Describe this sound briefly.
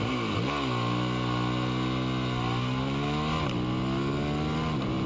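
A 1080cc Suzuki TL1000S V-twin motorcycle engine under hard acceleration, heard onboard.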